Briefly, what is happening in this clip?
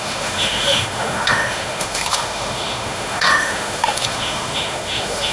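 Plastic ladle clinking against glass tumblers and the aluminium pot as thick kheer is spooned into glasses, a few sharp clinks apart.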